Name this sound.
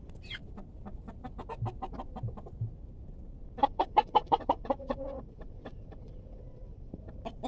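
chicken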